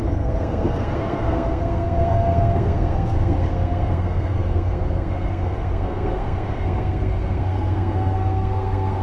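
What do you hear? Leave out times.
JR East E531 series electric train running, heard from on board: several thin motor tones slowly rise in pitch as speed builds, over a steady low rumble of wheels on rail.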